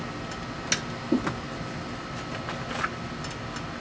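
Wrench on a lawn mower's blade bolt as it is tightened: a sharp metallic click about a second in, a duller knock just after, and another click near three seconds, over a steady low hum.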